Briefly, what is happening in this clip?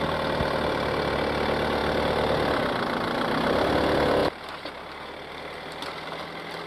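GAZ Sobol 4x4 van's engine running steadily as the van crawls through deep snow toward the camera, growing louder as it comes closer.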